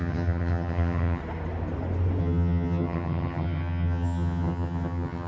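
Wind and road noise from riding an e-bike along a city street, with a low steady hum that swells twice, about one and a half seconds in and again about four seconds in.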